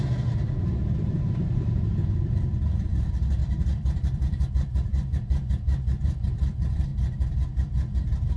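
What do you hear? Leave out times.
Cammed 6.0 L V8 of a 2006 Pontiac GTO (Tsunami cam, long-tube headers, Flowmaster exhaust, K&N cold air intake) running, heard from inside the cabin.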